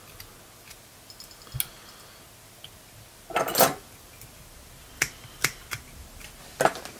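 Sharp little snips and clicks of small fly-tying scissors trimming marabou on a hook, four of them spaced over the last few seconds, with a louder brief rasp a little past the middle.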